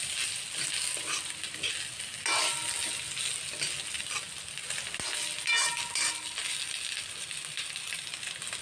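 Boiled beef pieces with onion and green chilli frying in a metal kadhai with a steady sizzle, while a metal spatula stirs them, scraping and clinking against the pan. The clinks ring briefly twice, about a third of the way in and past the middle.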